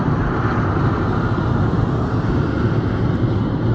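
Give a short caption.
Steady engine and tyre rumble of a car driving at speed on a motorway, heard from inside the cabin, with a few swells of louder hiss.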